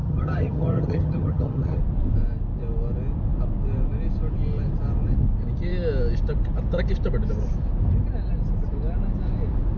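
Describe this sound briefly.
Steady road and engine rumble inside a moving car's cabin, with voices talking over it throughout.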